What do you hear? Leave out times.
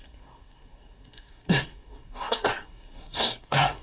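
A man coughing.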